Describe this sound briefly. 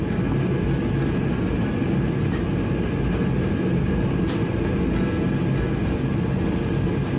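Forge burner running while the forge heats up: a steady, deep rushing noise.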